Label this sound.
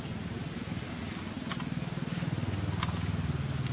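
vehicle engine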